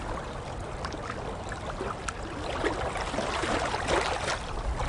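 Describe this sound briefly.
River water lapping and splashing in small waves, with many short irregular splashes and the level rising and falling in gentle surges.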